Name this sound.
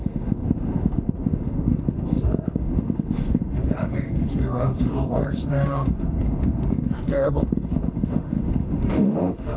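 pickup truck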